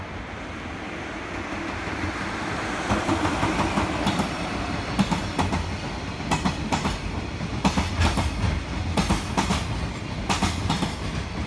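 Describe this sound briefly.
Container freight train hauled by an EF66 electric locomotive passing close by, its wagon wheels clicking over the rail joints in a quick, steady clickety-clack.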